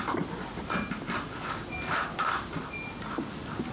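Soft handling noises: a plastic water bottle set down, then light taps and rustles. A faint short high beep sounds about once a second throughout.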